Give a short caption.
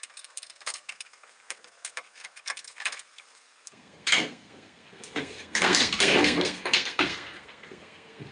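Plastic push-pin trim clips being prised out of a van's factory side-wall panel: a long run of sharp clicks and ticks.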